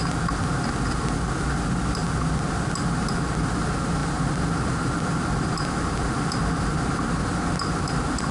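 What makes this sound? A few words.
computer mouse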